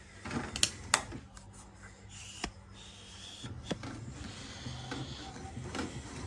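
HP Ink Tank 319 inkjet printer going through its power-on initialisation: faint motor whirring with several sharp mechanical clicks, and a higher whine from about three to five seconds in.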